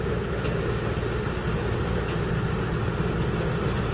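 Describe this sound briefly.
Rice combine harvester's diesel engine and threshing machinery running steadily under load while it cuts rice, growing gradually louder as the machine comes closer.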